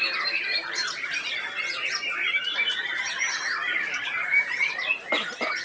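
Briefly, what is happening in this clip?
Several caged white-rumped shamas singing at once: a dense, unbroken tangle of rapid, sharp notes that overlap without pause.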